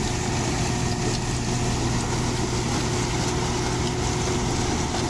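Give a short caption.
John Deere CH330 sugarcane harvester, with its 6.8-litre six-cylinder diesel, running while it cuts and chops cane, together with the John Deere 5310 tractor hauling the cane trailer alongside: a steady, loud mix of diesel engines and machinery.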